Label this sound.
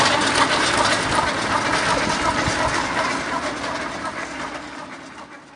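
rattle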